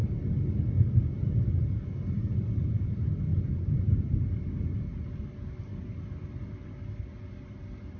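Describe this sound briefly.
Thunder rolling low in a long rumble.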